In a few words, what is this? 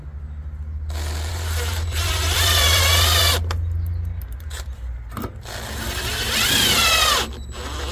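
drill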